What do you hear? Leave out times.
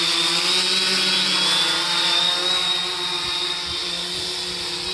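3DR Solo quadcopter with Emax MT2216 brushless motors flying close by.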